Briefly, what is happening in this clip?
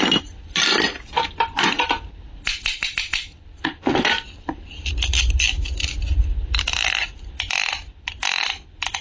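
Hard plastic toy food pieces handled close up: a toy pea pod pulled apart and a ribbed plastic husk fitted over a toy corn cob. Many small clicks, taps and scrapes of plastic on plastic.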